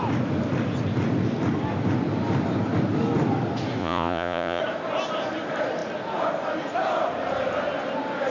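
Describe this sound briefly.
Football stadium crowd: a steady din of many voices from the stands.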